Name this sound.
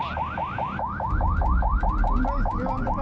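siren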